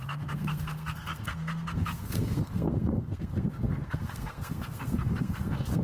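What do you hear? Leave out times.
Rapid, even panting close to the microphone, like a dog's.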